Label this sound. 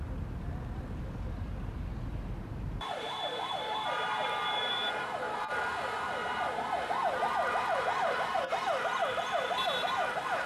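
siren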